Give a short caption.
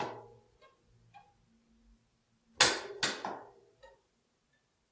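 Toy violin and toy piano played in three bursts of scratchy, clattering noise.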